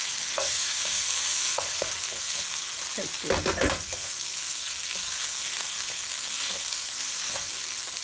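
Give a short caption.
Green tomato and coconut thoran sizzling in a non-stick pan as a wooden spatula stirs and scrapes through it, cooking off the last of the liquid.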